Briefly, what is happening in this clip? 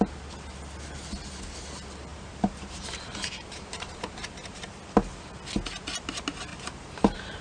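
Foam ink blending tool rubbing and dabbing Distress Ink onto the edges of a cardstock piece.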